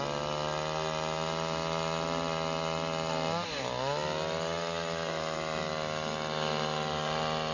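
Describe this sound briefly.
Ogawa two-stroke chainsaw running at high revs while ripping a log lengthwise.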